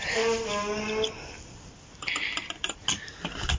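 Plastic Lego pieces being handled, a scattered run of light clicks and knocks in the second half, after a soft brief hum from a voice early on.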